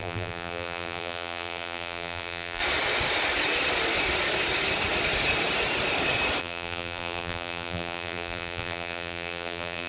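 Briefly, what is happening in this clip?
Historic Formula 1 cars' engines heard at a distance around the circuit.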